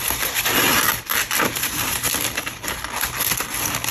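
Construction paper rustling and crinkling as a thin paper strip is pushed and pulled through slits in a paper cutout, in short scratchy scrapes, with a denser rustle a little over a second in and a sharper tick about three seconds in.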